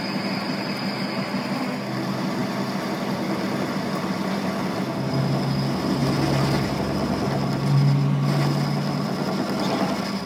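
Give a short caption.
Metal lathe running, its cutting tool turning down the rusty surface of a steel CV axle shaft to bright metal.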